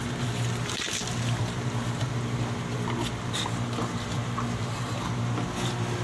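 Husky mother licking and nosing at her newborn puppies: soft wet mouth sounds and small clicks, with one short, louder noisy burst about a second in, over a steady low hum.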